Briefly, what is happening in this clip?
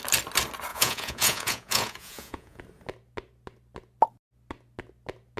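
Plastic LEGO pieces clattering.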